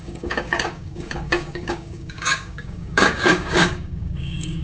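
Wooden spatula scraping and knocking against the inside of a Prestige Deluxe pressure cooker while stirring potatoes and masala paste, with scattered taps and a run of three louder knocks about three seconds in.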